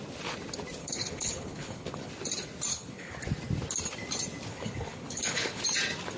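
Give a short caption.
A herd of Nili-Ravi water buffaloes moving about a dirt yard, with scattered light clinks and knocks at irregular intervals.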